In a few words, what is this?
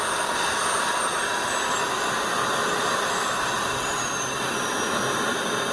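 model jet engine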